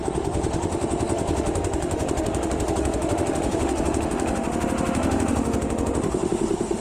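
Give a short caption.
Single-cylinder diesel engine of an 8 hp water pump set running with a steady, rapid firing beat while it drives the pump.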